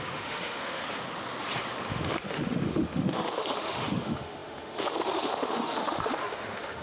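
Water splashing and sloshing in irregular bursts, with wind on the microphone.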